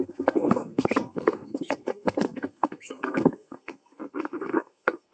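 Monkeys scuffling on dry leaf litter: rapid, irregular rustling and crackling of leaves, with a brief high squeak about two and a half seconds in.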